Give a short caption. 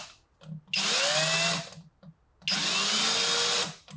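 Battery-operated power drill driving woodscrews into plywood and 2x4 lumber in many separate runs, its motor whine rising in pitch as it spins up and dropping as it slows, with short pauses between screws.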